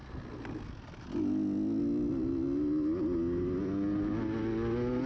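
KTM XC-W dirt bike engine racing off-road: off the throttle for about two seconds, then the throttle snaps open and the revs climb steadily under load.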